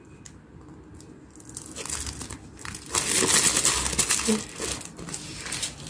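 Rhinestone transfer paper being peeled from its backing sheet: crinkling and crackling, loudest for a couple of seconds in the middle, with lighter rustles before and after.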